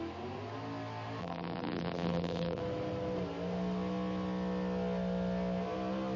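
Chevy Cobalt Super Stock drag car's engine revving at the end of its burnout, the pitch stepping up and down, then held at steady high revs for the last few seconds as the car creeps forward.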